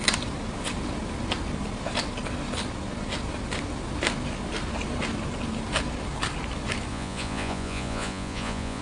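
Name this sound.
chewing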